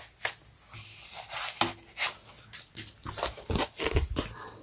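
Scrapbook paper and cardstock being handled: a string of short paper rustles, crinkles and light taps, with a few soft thumps about four seconds in as the sheets are moved.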